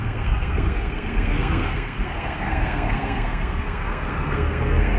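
Street traffic noise led by the steady low rumble of a stopped bus's engine running.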